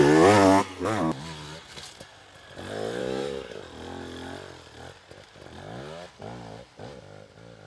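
Off-road enduro motorcycle engine revving hard with a wavering pitch. About two and a half seconds in comes one long rev that rises and falls, followed by a string of short throttle blips.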